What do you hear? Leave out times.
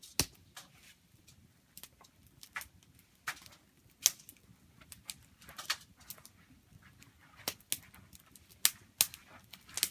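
Wood campfire crackling.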